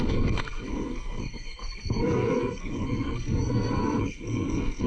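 A diver breathing hard in and out through a snorkel, several breaths one after another with short pauses between them.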